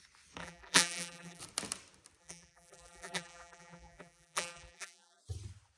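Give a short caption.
Matte black vinyl decal film crackling and rustling as it is lifted, flexed and smoothed down on a car bonnet with a microfiber towel. There are a few sharper, louder crackles.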